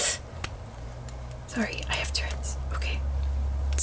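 A woman's breathy, whispered vocal sounds during a Tourette's tic: a short hiss right at the start and a brief soft murmur about two seconds in, over a low steady hum.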